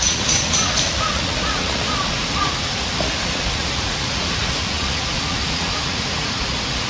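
Beer poured from an aluminium can into a stainless-steel-lined mug over a steady hiss, with a few quick clicks just as the pour starts. A bird calls a quick run of short notes over the first few seconds.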